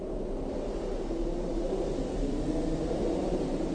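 A steady low rumbling noise with a faint drone in it, holding at an even level.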